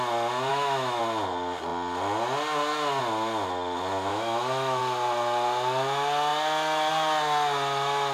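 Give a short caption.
Two-stroke chainsaw held at high revs while cutting through a thick limb, its engine note wavering as the chain bites into the wood.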